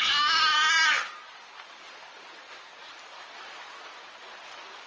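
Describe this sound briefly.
Steady rush and splash of pool water close to the surface.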